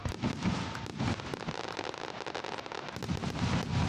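Aerial fireworks bursting overhead: a dense, rapid string of sharp pops mixed with heavier low booms.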